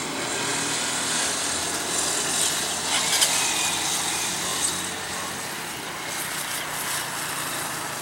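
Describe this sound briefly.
Distant, steady roar of an Embraer E190's twin General Electric CF34-10E turbofans as the jet climbs away.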